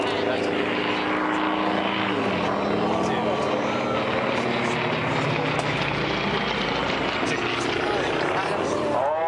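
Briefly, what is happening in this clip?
Propeller aerobatic plane's engine droning overhead during a smoke-trailing display, its pitch sliding up and down as it climbs, turns and dives.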